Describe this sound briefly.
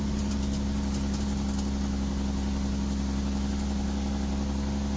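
Motor vehicle engine running steadily as it drives, its pitch slowly shifting.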